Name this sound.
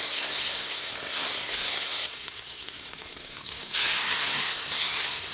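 griddle sizzle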